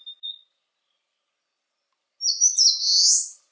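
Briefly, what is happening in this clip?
Eastern crowned warbler singing.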